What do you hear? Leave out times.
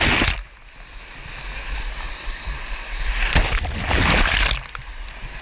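Whitewater rushing in a river hole, heard from a camera mounted on a kayak.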